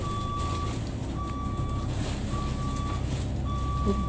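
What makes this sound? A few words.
reversing alarm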